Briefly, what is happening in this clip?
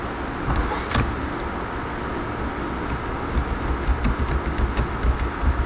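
Computer keyboard keystrokes while text is being retyped.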